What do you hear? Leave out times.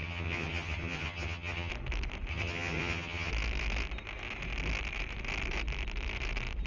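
Loud, steady vehicle noise: a deep rumble under a constant hiss, the sound of a motor vehicle on the move.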